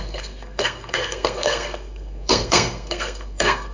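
A metal spoon stirring and scooping thick cooked broken-wheat kichadi in an aluminium pressure cooker, scraping the pot and knocking against its rim in a string of irregular clacks.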